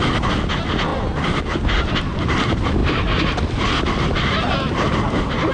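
Wind buffeting a body-worn action camera's microphone as the wearer runs across sand, with a quick, regular run of footfall thuds and jostling.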